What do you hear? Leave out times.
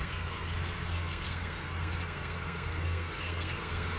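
A steady low engine hum.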